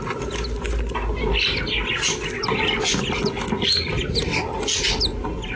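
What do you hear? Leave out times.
Budgerigars shuffling in a nest box of wood shavings: scratchy rustling and light clicks, with short high chirps here and there, over a faint steady hum.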